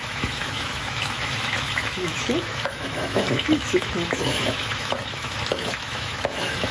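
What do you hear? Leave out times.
Chicken drumsticks and potato chunks frying in a frying pan, sizzling steadily, with scattered knife clicks and scrapes as chopped onion is chopped and pushed off a wooden board into the pan.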